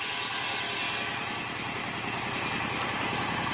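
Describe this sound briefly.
Large circular sawmill blade spinning and ripping mahogany planks: a steady mechanical drone with a fast even pulsing and the hiss of the cut.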